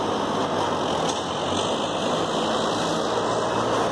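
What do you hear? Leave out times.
Steady, dense din of a large market hall, with a low hum of vehicle engines under it.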